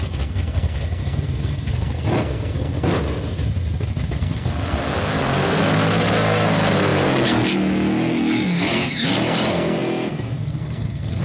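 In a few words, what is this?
race car engine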